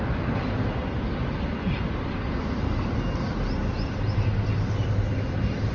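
Steady low rumble of street traffic and idling car engines, with a few faint high chirps a little past the middle.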